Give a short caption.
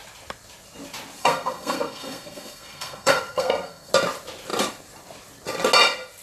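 Chickens calling.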